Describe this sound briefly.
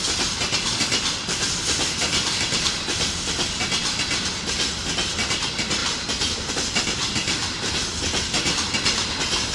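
Freight train of loaded container flatcars rolling past: a steady rumble, with wheels clicking over the rail joints.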